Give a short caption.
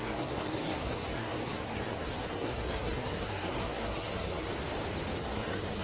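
Dry Falls, a high waterfall on the Cullasaja River, pouring in heavy flow: a steady, unbroken rush of falling water.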